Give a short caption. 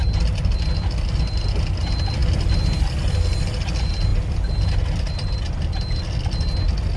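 Heavy diesel truck engine idling steadily, a continuous low rumble.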